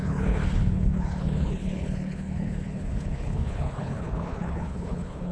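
Road traffic: a passing motor vehicle's engine making a steady low drone.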